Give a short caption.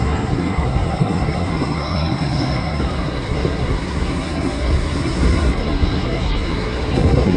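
Commuter train rolling past the platform: a steady rumble of wheels on rail.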